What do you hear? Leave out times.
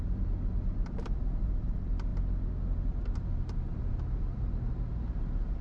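Toyota Prado heard from inside the cabin while driving at low speed on a sealed road: a steady low drone of engine and tyre noise.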